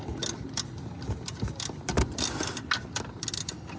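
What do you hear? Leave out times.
Ratchet wrench clicking in short, irregular runs as the bolt of a spring-loaded serpentine belt tensioner is worked loose.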